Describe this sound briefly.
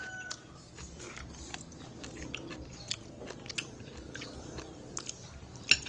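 Clam shells clicking and crunching as they are pried open with a small blade in a bowl.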